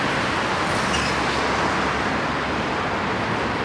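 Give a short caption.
City street traffic noise: a steady rush of passing cars that starts abruptly.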